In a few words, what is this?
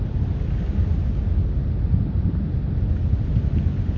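wind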